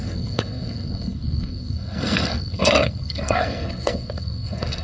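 Light clicks and soft scuffs of rubber and polyurethane truck body mount parts being handled on a concrete floor. A sharp click comes about four seconds in, over a faint, steady, high-pitched tone.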